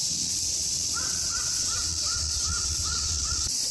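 Shoebill clattering its bill: a run of about eight claps, roughly three a second, starting about a second in and stopping near the end.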